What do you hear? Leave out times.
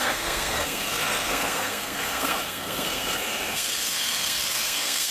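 Oxy-fuel cutting torches hissing steadily as they burn through steel.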